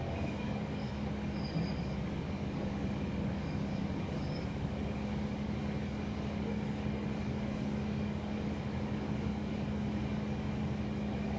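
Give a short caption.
Cabin sound of a NABI 40-ft transit bus with a Cummins ISL9 diesel engine and ZF Ecolife six-speed automatic, heard from on board: the drivetrain runs at a steady speed, a constant low hum at one pitch over a rumble, without rising or falling.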